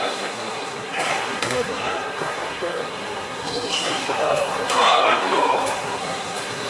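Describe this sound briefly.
Basketball bouncing on a gym's hardwood floor during play, with the shouts and talk of players and spectators echoing in a large hall.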